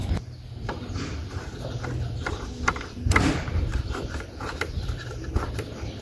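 Small clicks and knocks of fingers handling the bolts and plastic parts around a car headlight, with a louder knock about three seconds in, over a steady low rumble.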